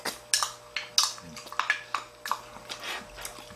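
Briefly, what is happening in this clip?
Spoon and chopsticks clinking against ceramic bowls during eating.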